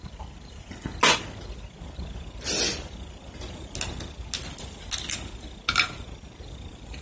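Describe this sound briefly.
Boiled crawfish shells cracking and crackling as they are peeled by hand: scattered sharp snaps and clicks.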